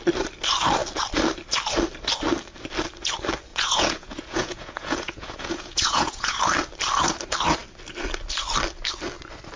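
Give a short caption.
A person chewing frosty, soft-frozen ice: a dense run of small, crisp crunches.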